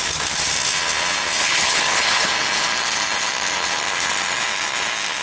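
Miller Millermatic 255 MIG welder arc running a bead, a steady loud crackle that cuts off suddenly about five seconds in. The auto-set is on 1/8-inch material, which the welder judges to be the right setting.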